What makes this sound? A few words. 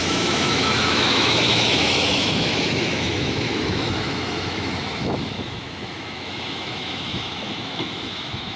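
diesel train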